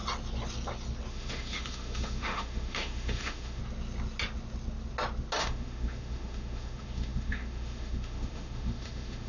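Sliced onions sizzling in a nonstick skillet while a spatula scrapes and taps against the pan, flipping them back and forth. There are a few sharp clacks about four to six seconds in, and after that only the steady sizzle.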